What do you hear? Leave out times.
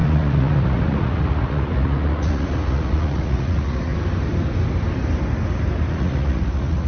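Paint booth air equipment running with a steady low rumble.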